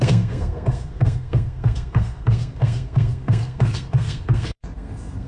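A cat scratching and digging in a top-entry plastic litter box, in quick even strokes about three a second. The scratching stops abruptly about four and a half seconds in, leaving faint room tone.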